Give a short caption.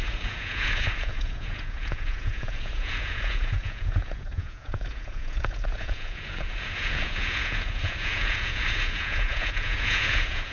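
Wind buffeting a helmet-mounted camera's microphone during a downhill mountain bike descent, over the rolling rattle of tyres and bike on a rocky dirt trail, with scattered clicks and knocks.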